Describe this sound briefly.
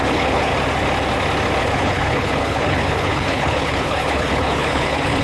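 Diesel engine of a 50-ton rotator tow truck running steadily while its boom holds a burnt semi trailer in the air.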